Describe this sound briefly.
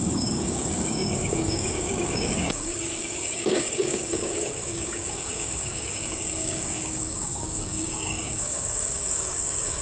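Steady high-pitched chorus of crickets or similar insects, with a few light clicks.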